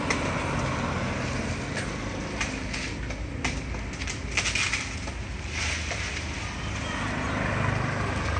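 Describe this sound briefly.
Road traffic running by in a steady low rumble.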